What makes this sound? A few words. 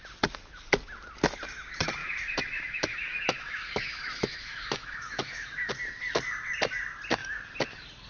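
hoe digging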